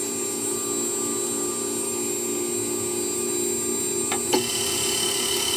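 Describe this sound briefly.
Myford Super 7 metal lathe running steadily with a whine while a twist drill in a drill chuck bores into the spinning workpiece.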